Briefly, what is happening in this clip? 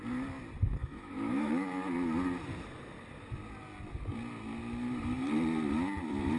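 Racing quad's engine heard from on board, revving up and falling back again and again as it accelerates down the straights and shuts off for the turns, with wind noise on the microphone and an occasional knock over the engine.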